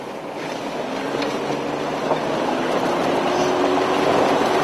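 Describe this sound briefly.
Off-road vehicle fording a shallow river, heard from inside the cabin.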